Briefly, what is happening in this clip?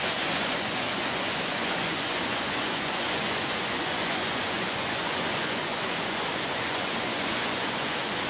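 Gullfoss waterfall on the glacial Hvítá river: a loud, steady, even rush of a great volume of falling and churning water.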